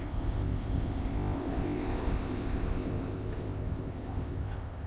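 Street traffic: a car passing, its engine and tyre noise swelling to a peak around two seconds in and then fading, over a steady low rumble.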